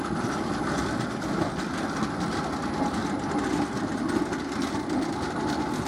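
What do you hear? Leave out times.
Škoda 15T low-floor articulated tram rolling through a street junction, its wheels clattering over the points and crossings in a steady run of clicks over the rolling noise.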